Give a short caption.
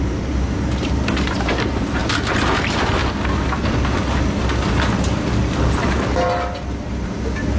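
Takeuchi TB2150 excavator's diesel engine running steadily under load while its bucket and thumb tear into a wood-frame house.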